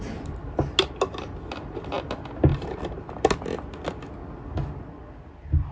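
A miniature toy bunk bed and its small pieces being handled and set in place: a run of irregular light clicks and taps, with two duller knocks as something is put down.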